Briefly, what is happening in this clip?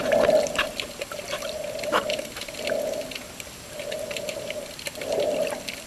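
Underwater sound picked up by a submerged camera.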